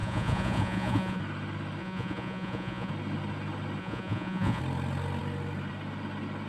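Mahindra tractor's diesel engine revving up over the first second, then running steadily at high revs under load while the tractor sits stuck in deep mud. A brief knock about two-thirds of the way through.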